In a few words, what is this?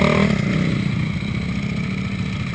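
dirt bike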